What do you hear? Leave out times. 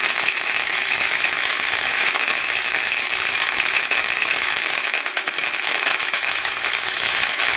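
Stick-welding arc crackling and sputtering steadily while a bead is run along a crack in a steel siren horn.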